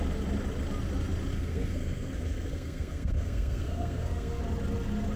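Aerial fireworks going off: a quick run of crackling pops right at the start, then one sharp bang about three seconds in, over a steady low rumble.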